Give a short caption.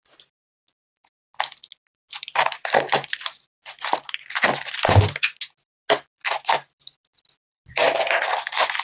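Crinkling and rustling of a clear air-cushion plastic packaging bag being handled and opened to take out a replacement phone screen, in irregular bursts.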